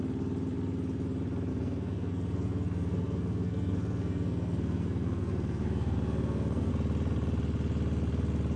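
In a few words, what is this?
dirt bike engine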